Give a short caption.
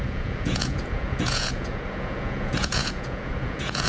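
Electric arc welding on steel rake tines.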